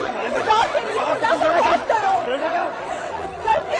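Crowd chatter: several voices talking over one another at once.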